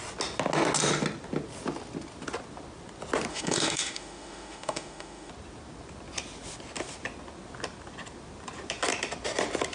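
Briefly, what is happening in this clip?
Clear plastic packaging crinkling and tearing as it is handled and opened, with a few sharp clicks.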